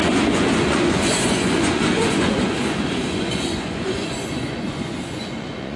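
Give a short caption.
CSX freight train of covered hopper cars rolling past.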